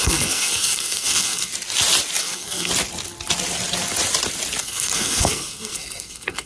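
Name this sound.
ambience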